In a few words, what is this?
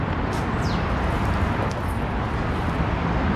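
ambient noise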